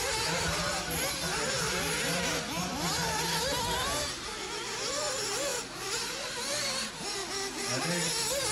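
Radio-controlled off-road race buggies running on a dirt track, their motors revving up and down in quick rising and falling whines, with a steady low hum underneath.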